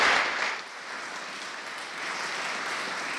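Audience applauding, loudest for about the first second, then settling into steadier, somewhat quieter clapping.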